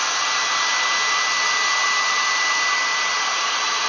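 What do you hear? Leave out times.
Hand-held hair dryer running steadily, a strong rush of air with a constant high motor whine, drying freshly applied wet chalk paste.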